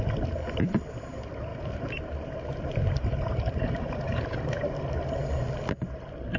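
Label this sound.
underwater bubbles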